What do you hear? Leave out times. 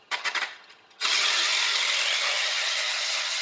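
A ratchet clicks in a few short runs as it is worked by hand on a spark plug.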